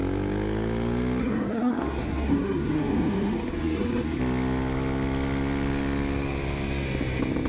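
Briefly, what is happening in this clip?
Honda XR250 Tornado's single-cylinder four-stroke engine pulling the bike up through the gears, its note climbing steadily in each gear.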